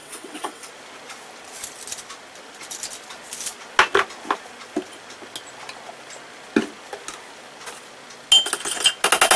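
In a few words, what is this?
spoon on glass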